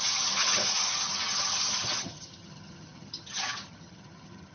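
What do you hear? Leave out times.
Water running from a sink tap onto a glass coffee carafe being rinsed, the splashing swelling louder at times as the carafe fills.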